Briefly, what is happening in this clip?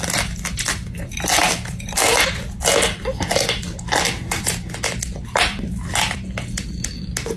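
Frozen fruit roll-ups topped with chamoy and tahini being bitten and chewed.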